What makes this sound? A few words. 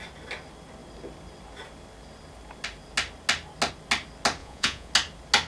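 parrot beak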